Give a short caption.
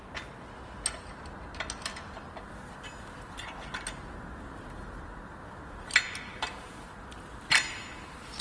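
Sharp metal clinks and taps as a steel pin and clip are handled and fitted into the galvanised steel brackets of a forklift sweeper broom frame.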